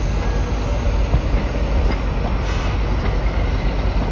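A train running by on the rails, a steady low rumble with a few faint clicks.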